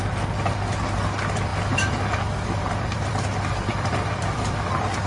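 Rice and chicken broth bubbling in a clay pot over a gas flame, with a few light clicks of chopsticks stirring against the pot, over a steady low hum.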